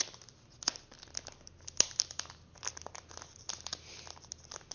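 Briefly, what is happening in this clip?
Clear plastic bag crinkling and rustling as it is worked open to get the pen out.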